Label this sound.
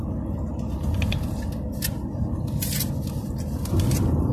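car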